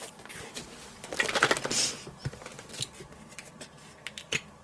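A plastic ketchup squeeze bottle being handled and squeezed upside down over a plastic mixing bowl: small clicks and taps, with a short rush of hissing, sputtering air about two seconds in as the nearly empty bottle gives little ketchup.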